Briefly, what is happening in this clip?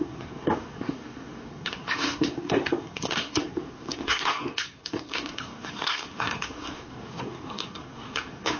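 Plastic case of a Lenovo 45N1025 laptop battery pack being pried open with a flathead screwdriver: irregular clicks, creaks and sharp snaps as the case clips and seams give, one louder crack well into it.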